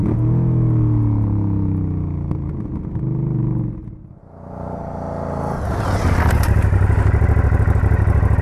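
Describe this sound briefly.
Aprilia Dorsoduro V-twin motorcycle engine running on the road.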